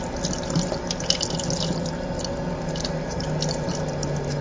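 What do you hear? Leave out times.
Thin stream of cold tap water running steadily into a stainless steel sink, with small scattered clicks of eggshell being peeled off a hard-boiled egg under the stream.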